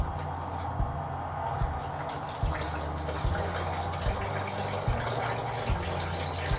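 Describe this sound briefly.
Water poured slowly in a thin stream from a glass jar into a bowl of flour. A steady low hum runs underneath.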